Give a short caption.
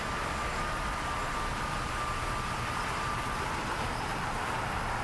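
Heavy freeway traffic of semi trucks and cars passing, a steady rush of tyres and engines with a deep truck-engine rumble.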